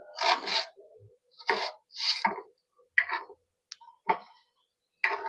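A knife cutting vegetables on a chopping board: about eight irregular short knocks and scrapes.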